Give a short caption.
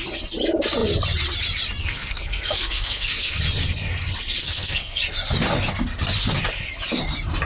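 Domestic pigeons cooing again and again, mixed with wing flapping and splashing as birds bathe in bowls of water.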